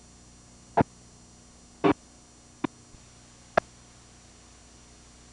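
Steady electrical hum, broken by four short sharp knocks about a second apart; a louder sound cuts off just at the start.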